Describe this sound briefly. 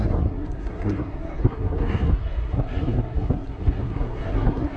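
Mountain bike riding along a trail at speed, heard from the rider's camera: wind rushing over the microphone, a steady drone from the tyres and bike, and scattered knocks and rattles over bumps.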